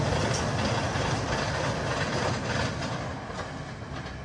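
ALCO diesel locomotive hauling three empty open wagons, passing and moving away: engine rumble with the wheels clicking over the rail joints now and then, growing steadily fainter.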